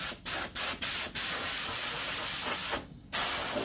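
Compressed-air blow gun blowing leaves and debris out of a radiator: a loud hiss, cut off briefly four times in the first second and a half as the trigger is let go, and again for a moment about three seconds in.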